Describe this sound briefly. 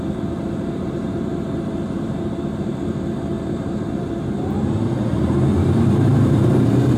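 Mercedes-Benz OM457hLA six-cylinder turbodiesel of an articulated city bus idling steadily at rest.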